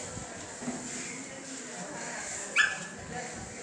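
A single short, sharp animal cry, the loudest sound here, nearly three seconds in, over a background of indistinct voices.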